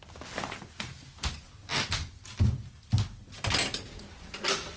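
Footsteps on a wooden floor, then a run of irregular thumps and sharp clicks as a flat's front door lock and handle are worked to open the door.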